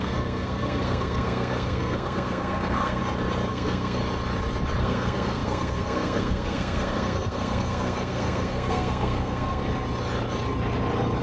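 ATV engine running at a steady cruising speed, with road and wind noise and a thin, steady high whine throughout.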